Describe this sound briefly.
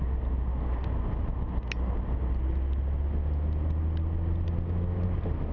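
Onboard sound of a vehicle lapping a race track at speed: a steady heavy low rumble dominates, with the engine note rising and falling fainter beneath it several times as it accelerates and eases off.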